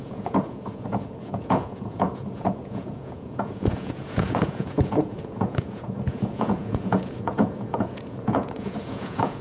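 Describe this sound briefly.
A pet gnawing on a chew bone close to the microphone.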